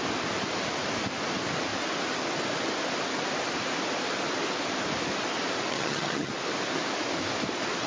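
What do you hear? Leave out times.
Shallow stream water rushing steadily over stones.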